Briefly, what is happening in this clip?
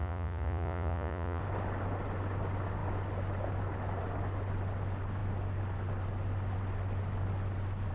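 Steady hiss over a constant low hum with no distinct sound event: the background noise of an old film soundtrack.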